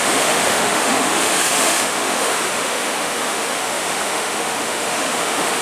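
Sea surf breaking and churning over shore rocks: a steady rushing wash of white water.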